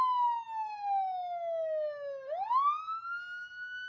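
A police-style siren wailing: one clear tone slowly falling in pitch, then sweeping quickly back up about two and a half seconds in and holding high.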